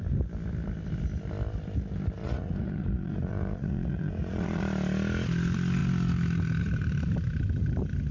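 Small dirt bike engine running and revving, its pitch rising and falling with the throttle as it rides the track, getting louder as it comes close past the middle.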